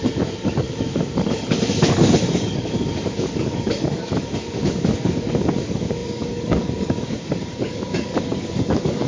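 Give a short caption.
Diesel-electric multiple unit (DEMU) train running, heard from an open carriage window: the wheels clatter over rail joints and points, over a steady drone that rises slowly in pitch as the train picks up speed.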